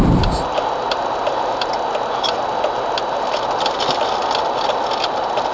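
Ambience of a stopped car picked up by a low-quality dashcam microphone: a steady hiss with scattered faint ticks. A louder sound cuts off about half a second in, where the footage changes to the dashcam clip.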